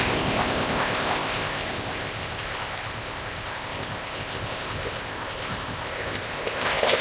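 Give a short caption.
Sea waves washing against a harbour breakwater: a steady wash with a few louder surges.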